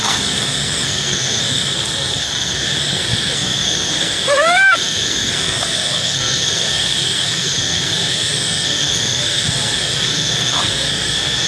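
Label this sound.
cicadas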